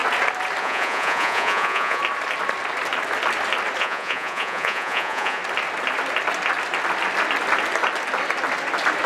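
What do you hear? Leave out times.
A theatre audience applauding steadily: many hands clapping together in a dense, continuous patter.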